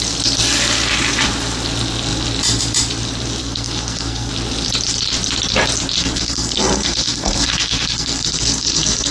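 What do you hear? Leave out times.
Butter and olive oil sizzling in a frying pan.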